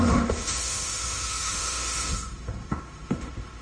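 A saucepan set down with a clunk, then tap water running into it for about two seconds and shut off suddenly. A few light knocks follow.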